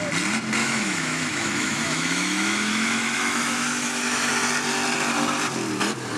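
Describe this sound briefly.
Lifted 4x4 pickup truck's engine revving up and down.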